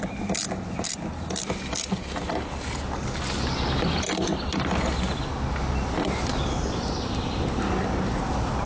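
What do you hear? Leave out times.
Small hand ratchet clicking in short, quick runs with pauses between them as a bolt is tightened.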